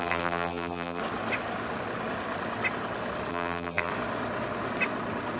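Mercury 200 outboard motor on a bass boat running at idle in gear, pushing the boat slowly through the water. Short high chirps recur about once a second over the steady engine sound.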